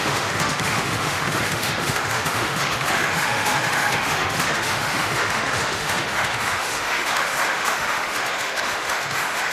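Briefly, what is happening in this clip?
Concert audience applauding steadily, easing off gradually.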